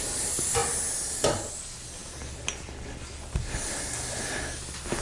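Air hissing out of a PCP hand pump's open release valve, the pump being bled after filling a high-pressure air bottle; the hiss eases after the first second or two. A few sharp clicks and knocks from handling the pump come through it.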